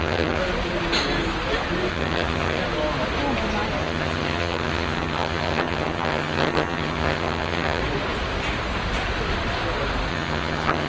Michaelkirchplatz, Engelbecken - Cafe, Springbrunnen / fountains
busy cafe, sound of fountains
Berlin, Germany, August 2009